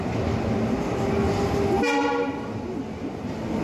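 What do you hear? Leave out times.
Express passenger train arriving, rolling along a station platform and heard close beside a coach: steady running rumble of the wheels and coach.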